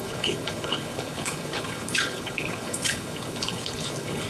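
Close-miked wet chewing and lip smacking while eating sauce-covered boiled crawfish, with scattered sharp smacks and clicks, the loudest about two seconds in and near the end.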